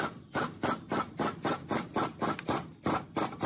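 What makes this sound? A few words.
gear puller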